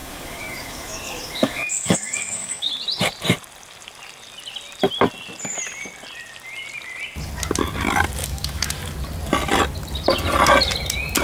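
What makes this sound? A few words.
animal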